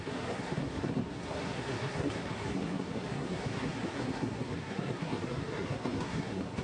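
Running noise of a diesel railcar heard from inside beside an open window: a steady rumble of engine and wheels on the rails, with wind across the microphone.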